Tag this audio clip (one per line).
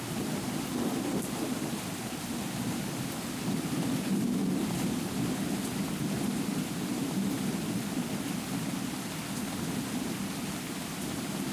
ambience
ambient
field-recording
lightning
nature
outdoor
rain
rainstorm
storm
thunder
thunderstorm
weather
wind